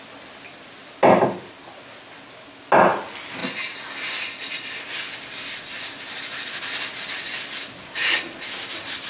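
Two sharp knocks about two seconds apart, then a cloth rubbing a beeswax-and-oil finish over a wooden spoon holder with a faint, steady scrubbing.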